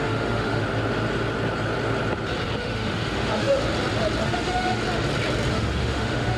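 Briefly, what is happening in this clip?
Police trucks and vans idling with a steady engine hum, with voices in the background.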